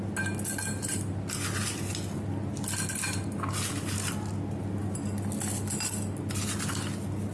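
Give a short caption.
Ice cubes dropped by hand from a glass bowl into two drinking glasses, clinking and rattling against the glass in a string of short bursts.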